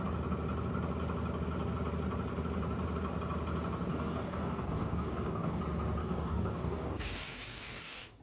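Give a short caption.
Sandblasting gun firing sand with compressed air against a glass mirror, frosting its border: a loud, steady hiss.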